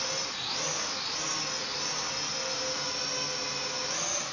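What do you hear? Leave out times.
Snaptain S5C toy quadcopter's small motors and propellers whining steadily in flight.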